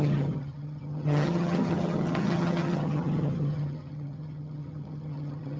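GU39B vacuum tube Tesla coil running, its spark streamers giving off a loud, deep buzz. The buzz dips briefly after about half a second, comes back at full strength, then drops to a quieter buzz about four seconds in as the streamers shrink.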